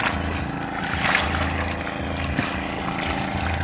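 A boat's motor running steadily, with fish thrashing and splashing in a net full of catch at the water's surface.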